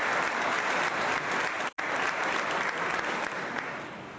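Audience applauding, the clapping dying away near the end, with a momentary dropout a little over one and a half seconds in.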